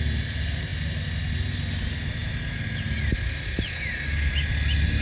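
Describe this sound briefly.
Motors of a radio-controlled CAT excavator running as it digs and swings.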